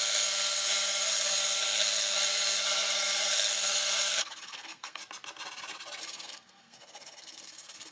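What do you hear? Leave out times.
Belt sander running steadily, its abrasive belt grinding against a carved wooden car body.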